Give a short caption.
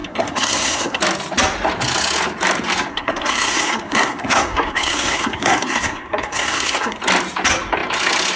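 12 hp Sattley throttle-governed stationary gas engine running slowly on propane.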